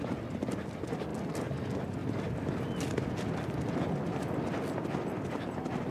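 Hoofbeats of several Mongolian horses galloping over grass, over a steady rushing noise.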